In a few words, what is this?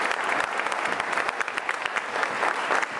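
applause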